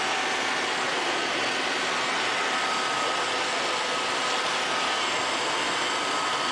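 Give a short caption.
Liectroux LL-305 robot vacuum cleaner running: the steady whir of its suction fan and motors, with a thin high whine over it.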